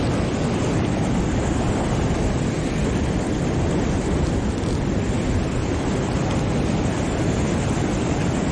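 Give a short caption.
Fast white water rushing through a dam spillway: a steady, unbroken rush of water.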